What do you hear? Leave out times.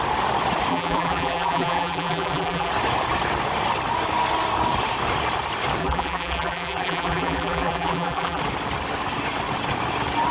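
Passenger train running, heard from on board: a steady rolling noise.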